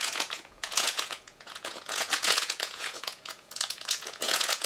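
Crinkly plastic snack bag being handled and rummaged through, crackling in irregular bursts.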